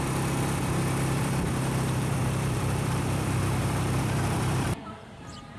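Engine of a moving vehicle running at a steady speed, a constant hum with wind and road noise over it. It cuts off suddenly about five seconds in.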